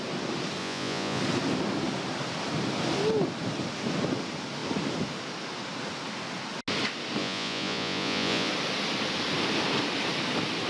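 Tropical-storm wind and heavy rain rushing steadily, the wind buffeting the microphone. The sound cuts out for an instant about seven seconds in.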